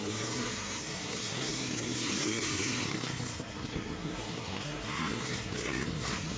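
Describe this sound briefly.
Motocross dirt bike engines revving hard and easing off as bikes race past on a dirt track. The pitch rises and falls repeatedly, and one engine's note gives way to the next as riders follow one another.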